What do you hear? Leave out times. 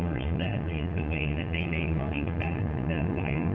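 Steady road and engine noise inside a car's cabin while cruising on a highway, an even low rumble of tyres on pavement, with muffled talk from the car radio underneath.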